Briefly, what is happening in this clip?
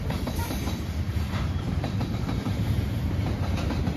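Mixed freight cars of a manifest train rolling past at steady speed: a continuous rumble of steel wheels on rail, with a running clatter of clicks as the wheels cross rail joints.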